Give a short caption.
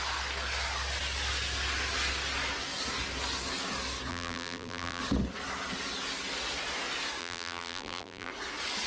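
Water hissing steadily from a hand-held hose spray nozzle onto a large dog's soapy coat and the tiled shower floor.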